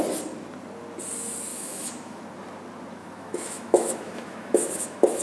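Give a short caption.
Dry-erase marker writing on a whiteboard: a string of short strokes and taps of the tip.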